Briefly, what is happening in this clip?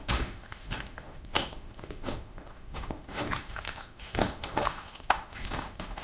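Clear slime being pressed and kneaded by hand, crackling and popping irregularly, with a few louder pops standing out.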